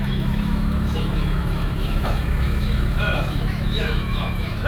Minsheng Rd., Houli Dist., Taichung City - Selling fish sound
traditional markets, vendors selling sound, Selling fish sound
Taichung City, Taiwan, 22 January